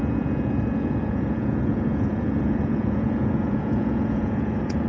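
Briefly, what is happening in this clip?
Airbus A319 cabin noise at a window seat by the wing: the steady rush and hum of the jet engines and airflow, with a constant low drone. A few faint clicks in the cabin.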